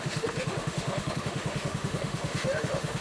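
A small engine idling with an even, fast throb, under the scattered voices of several people talking.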